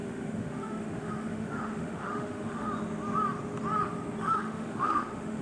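A crow cawing in a rapid run of short, harsh caws that grow louder toward the end, over a steady low background hum.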